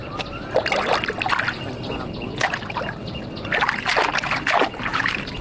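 Water splashing and trickling in irregular bursts.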